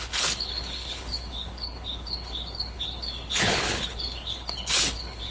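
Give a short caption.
Steel shovel digging into a sand pile and tipping sand into a metal wheelbarrow.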